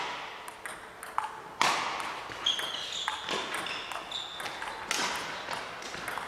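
Table tennis rally: the celluloid ball clicking off bats and table, the hits echoing in a large hall, with a few short squeaks of shoes on the court floor as the players move.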